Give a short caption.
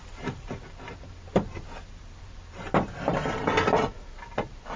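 Clay roof tiles being shifted by hand from underneath: irregular knocks and clinks of tile against tile and against the wooden battens.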